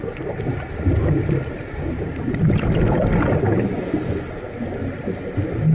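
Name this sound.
diver bubbles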